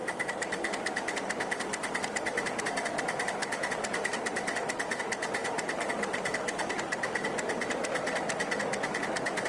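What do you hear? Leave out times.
A 1-inch-scale live steam 0-4-0 switcher running along the track: a steady, rapid mechanical clatter of its exhaust beats and wheels on the rails.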